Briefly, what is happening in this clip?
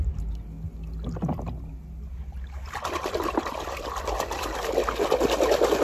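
A hand splashing and sloshing a toy car around in a plastic tub of foamy water.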